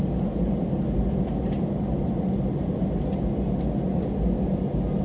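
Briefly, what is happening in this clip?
Steady cabin rumble of an Airbus A320 taxiing slowly, heard inside the cabin by the wing, with the jet engines at low thrust and a faint high whine over the low drone. Nothing spools up in this stretch.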